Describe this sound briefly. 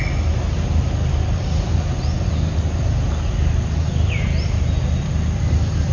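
Outdoor ambience.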